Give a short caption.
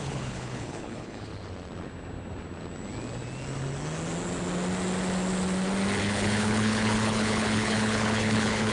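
A radio-controlled model airplane's motor and propeller, heard from a camera on board, with wind rushing past.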